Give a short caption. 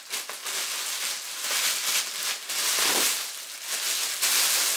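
Plastic courier mailer bag being torn open by hand.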